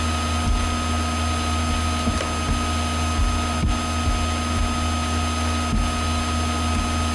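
Steady electrical hum with a faint high steady tone, broken by a handful of soft, short low bumps, the strongest about three and a half seconds in.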